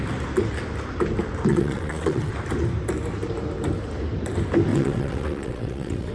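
Table tennis ball clicking off paddles and table in a rally, a series of short sharp knocks roughly every half second to a second, with fainter knocks from other play mixed in.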